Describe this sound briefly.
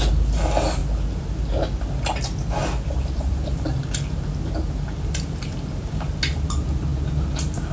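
Close-up chewing of braised pork belly: wet mouth smacks and clicks at irregular intervals.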